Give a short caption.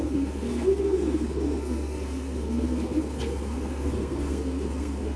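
Racing pigeons cooing continuously, many overlapping low, wavering coos, over a steady low hum.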